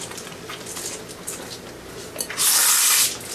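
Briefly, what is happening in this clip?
Bibim-myeon noodles being slurped.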